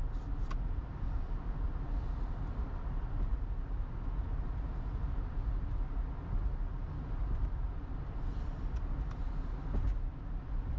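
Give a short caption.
Steady road and tyre noise inside a moving electric car's cabin, a low rumble with no engine note, with a few faint ticks scattered through it.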